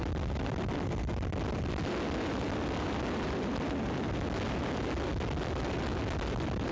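Train running at speed over a bridge, heard from the train itself: a loud, steady rumble of wheels on rails, with wind buffeting the microphone.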